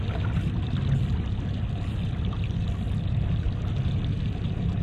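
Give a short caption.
Water rushing and splashing steadily along the hull of a boat under way, over a low steady drone.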